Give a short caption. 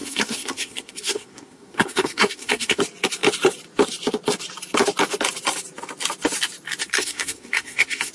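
Scattered short rubs, taps and scrapes of a wooden sieve rim and a wood block being set out on corrugated cardboard.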